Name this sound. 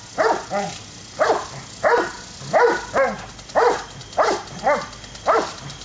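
dog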